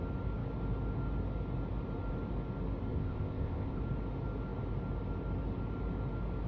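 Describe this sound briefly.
Airliner cabin noise in flight: a steady roar of engines and airflow, heaviest in the low end, with a faint steady high tone above it.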